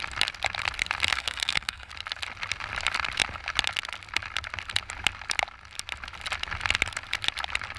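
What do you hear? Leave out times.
Heavy rain pelting a motorcycle rider's camera on the move: dense, continuous crackling raindrop hits over a steady low rumble.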